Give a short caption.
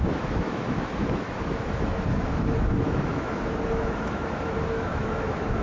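Airbus A320neo's CFM LEAP-1A turbofan engines running at taxi power, a steady whine with a fainter higher tone. An uneven low rumble of wind on the microphone surges now and then.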